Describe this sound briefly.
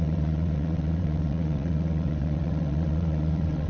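Piper Super Cub's piston engine and propeller droning steadily in cruise flight, heard from inside the cockpit, with an even, unchanging pitch.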